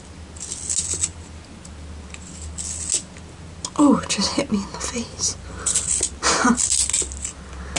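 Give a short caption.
Yellow wooden pencil being twisted in a small handheld pencil sharpener, the blade shaving the wood in short crisp scrapes at irregular intervals.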